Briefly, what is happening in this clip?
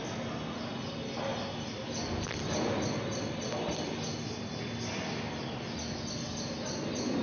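Batashas deep-frying in hot oil in an iron kadhai: a faint, steady sizzle.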